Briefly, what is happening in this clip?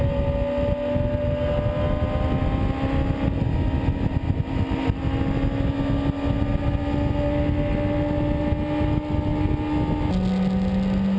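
BMW S 1000RR sport bike's inline-four engine running under way at speed.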